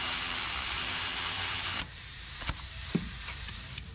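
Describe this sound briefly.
Power ratchet running on an extension to drive down a bolt.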